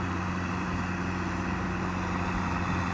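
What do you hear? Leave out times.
Kubota M6040 tractor's four-cylinder diesel engine running steadily under load as it works a flooded, muddy paddy field.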